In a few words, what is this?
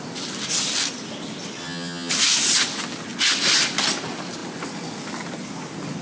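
leaves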